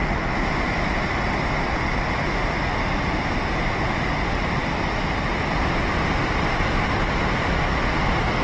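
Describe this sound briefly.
A wide, low waterfall pouring over stepped rock ledges with a steady rushing sound, carrying a heavy flow with the dam upstream open.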